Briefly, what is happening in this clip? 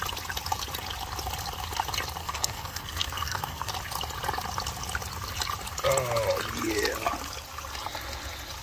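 Shallow water trickling through a muddy wash, with small splashes and sloshing as a hand reaches into the water and pulls out a stone.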